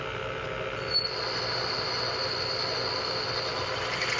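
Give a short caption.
Bridgeport milling machine running as a twist drill bores a small pritchel hole in a steel railroad-track anvil.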